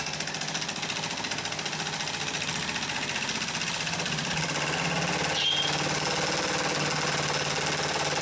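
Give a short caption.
Cyldon 13-2 toy steam engine running fast with a rapid mechanical beat while it drives a stepper-motor generator by belt.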